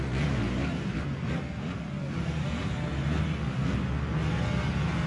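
Motocross bike engine running steadily while its rear wheel spins in deep mud, the bike bogged down.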